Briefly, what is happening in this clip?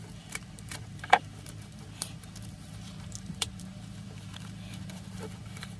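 Hands picking at and unwrapping a plastic-wrapped mailing tube: scattered crinkles and sharp clicks of wrap and packaging.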